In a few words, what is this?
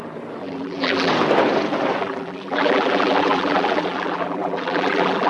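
aircraft engine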